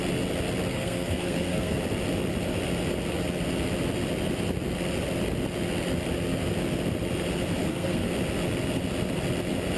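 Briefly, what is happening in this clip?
Pegasus Quik flex-wing microlight trike's Rotax 912S four-cylinder engine droning steadily in level cruise.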